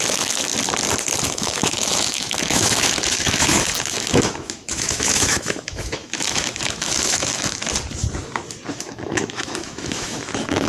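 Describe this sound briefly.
Packaging crinkling and tearing as a parcel is unwrapped by hand, in irregular rustles.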